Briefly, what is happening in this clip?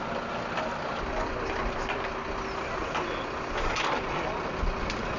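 Truck engine running steadily.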